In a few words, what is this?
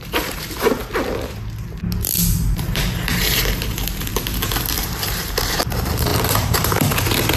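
plastic wrapping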